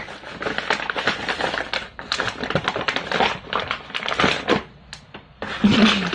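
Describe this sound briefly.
Empty plastic dog-food bag crinkling and rustling as a beagle drags, noses and paws at it on a tile floor, in irregular bursts.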